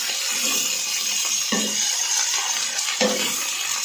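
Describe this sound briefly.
Shredded cabbage and vegetables sizzling as they are stir-fried in chicken fat in a non-stick pan, with a steady hiss.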